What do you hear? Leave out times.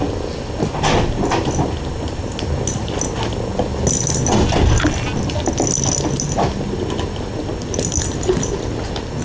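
Kittens playing with toys on a floor.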